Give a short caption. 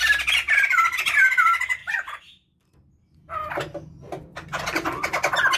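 A male and female laughingthrush (poksay jambul) calling loudly together in a noisy chattering chorus of rapid, quick falling notes.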